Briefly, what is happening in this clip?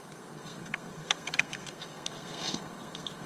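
Irregular light metallic clicks, clinks and taps of tools and parts being handled in an engine bay, with a couple of louder sharp clicks and short clusters of clatter.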